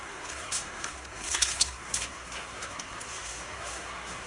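Whole button mushrooms dropping one after another into thick goulash sauce in a cast-iron Dutch oven: a scatter of small wet plops and drips, bunched a little before the middle, over a steady low hum.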